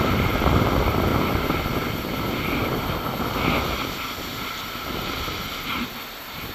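Wind rushing over the microphone of a skier's camera during a downhill run, with the hiss and scrape of skis on snow. Loudest in the first seconds, it eases briefly near the end.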